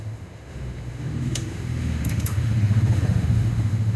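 A few light metallic clicks from a screwdriver and ring spanner working a diesel engine's rocker arm adjusting screw and lock nut. Under them runs a low rumble that grows louder through the middle.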